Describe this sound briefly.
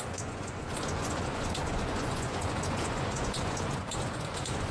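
Recorded raindrops falling on a porch: many separate drips tapping over a steady rain hiss, the samples layered on top of one another and placed left and right around the listener.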